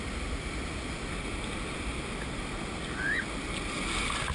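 Surf whitewater washing and churning steadily around the waders, with wind buffeting the microphone as a low rumble; a brief knock near the end.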